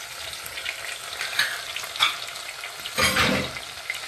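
Sliced onions and green and dried red chilies frying in oil in a stainless steel pot: a steady sizzle with scattered crackles. A louder rush of noise comes a little past three seconds in.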